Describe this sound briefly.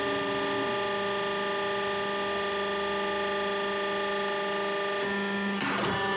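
Z purlin roll forming machine running with a steady mechanical and hydraulic hum. Four sharp metallic bangs ring out at irregular intervals.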